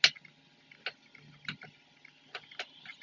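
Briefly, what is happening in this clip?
Kitchen knife cutting raw chicken on a wooden chopping board: irregular knocks of the blade on the board.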